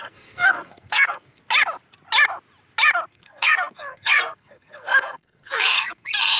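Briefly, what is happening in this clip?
Grey francolin chicks, a Deccani × Iranian cross, chirping continuously.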